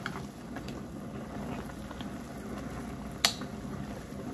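Instant ramen noodles boiling in an electric hot pot, a steady bubbling as chopsticks stir them, with one sharp click about three and a half seconds in.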